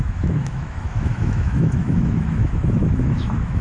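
Wind buffeting the microphone: an irregular low rumble.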